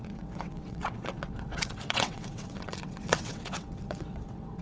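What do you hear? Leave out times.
Packaging of a box of baseball trading cards being handled and torn open: irregular crinkling and crackling, with a few sharper snaps.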